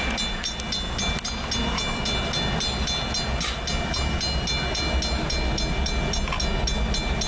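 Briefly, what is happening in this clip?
Freight train's intermodal flatcars, some of them empty bare tables, rolling past with a steady low rumble, heard from inside a car.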